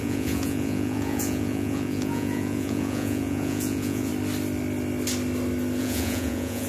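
Aquarium air pump humming steadily as it drives air-lift sponge filters, with a few faint clicks.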